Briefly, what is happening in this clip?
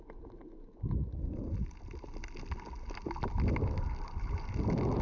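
Sea water sloshing and gurgling around an action camera held in and out of the water while snorkeling, in irregular surges.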